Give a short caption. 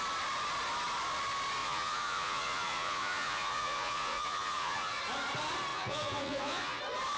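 A large crowd of schoolchildren shouting all at once, very loud, as they clamour to give the answer to a maths question.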